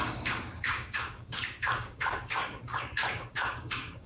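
A dog lapping water from a bowl: faint, evenly spaced wet laps about three a second, stopping just before the end.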